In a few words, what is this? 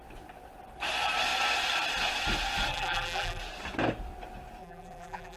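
electric screwdriver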